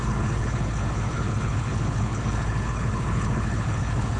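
Tractor engine running steadily at an even speed while the tractor works a field with a sprayer.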